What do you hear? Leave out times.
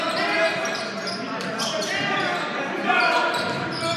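Basketball game in a large gym: the ball bouncing on the hardwood court, sneakers squeaking, and players and spectators calling out, echoing in the hall.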